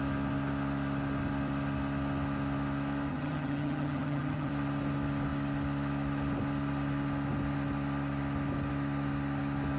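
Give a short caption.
Tow boat's engine running at a steady speed.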